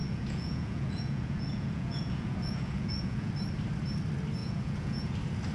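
Steady low rumble of go-karts running around an indoor track, with a short high chirp repeating about twice a second.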